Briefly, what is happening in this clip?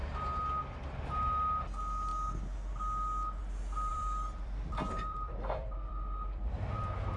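Heavy-equipment backup alarm beeping steadily at one high pitch over the low rumble of a running diesel engine.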